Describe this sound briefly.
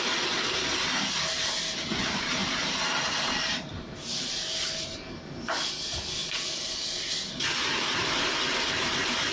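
Paper core cutter slicing a spinning cardboard tube.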